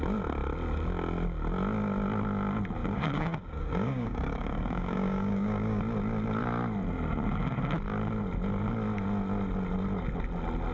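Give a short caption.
An engine running, its pitch rising and falling again and again.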